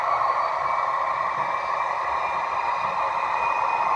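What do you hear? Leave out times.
H0 scale model trains running on the layout: a steady rolling hiss of wheels on track, with a faint motor whine that slowly rises in pitch.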